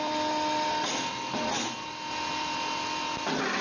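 Hookah charcoal briquette press machine running with a steady hum, with louder noisy bursts about a second in, again shortly after, and a longer one near the end.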